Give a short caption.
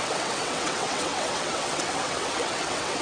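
Steady, even hiss of outdoor background noise, like running water or wind, with a few faint clicks.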